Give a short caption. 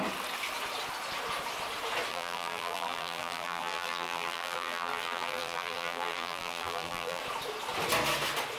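Water running steadily from a kitchen tap, with a few short knocks and clinks now and then.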